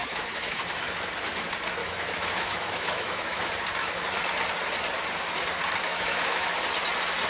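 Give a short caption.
O gauge model freight train rolling past on three-rail track: a steady run of metal wheels on the rails, with faint clicks as the cars pass over the track joints.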